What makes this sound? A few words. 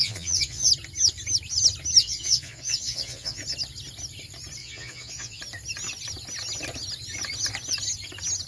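chick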